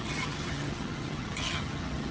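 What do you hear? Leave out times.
Small metal spoon scraping and pressing kiwi pulp and seeds against a fine wire-mesh strainer, in many short, irregular strokes.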